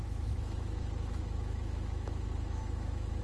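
A stopped vehicle's engine idling steadily with an even low throb.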